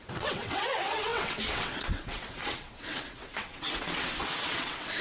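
Zipper on a fabric-and-mesh pet tent being pulled along its track in several short strokes, with fabric rustling as it is handled.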